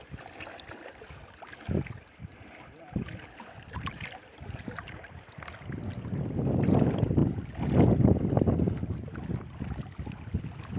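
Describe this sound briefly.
Shallow water lapping and splashing around rocks and a hand held in the water, with a few small knocks.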